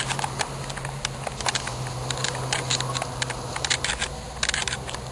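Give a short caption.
Ford Mustang's engine running at a steady drone while driving, heard from inside the car.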